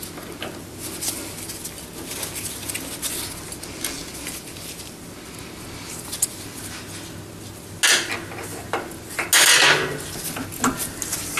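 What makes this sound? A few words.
metal parts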